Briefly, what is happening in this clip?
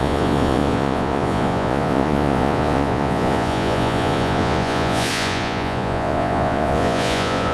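New York City subway train running on elevated track: a steady rumble of wheels on rail.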